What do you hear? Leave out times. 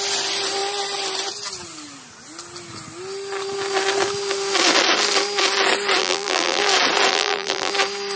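Battery-powered string trimmer running with a steady high whine, its line crackling through grass along the pavers.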